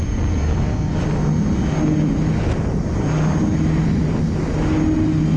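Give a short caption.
Electric motor and propeller of a foamboard RC Spitfire, heard from the plane's own cockpit.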